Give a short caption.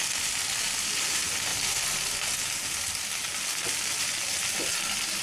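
Boiled penne pasta sizzling in hot olive oil with broccoli and garlic in a nonstick frying pan while being stirred with a slotted spatula: a steady frying hiss.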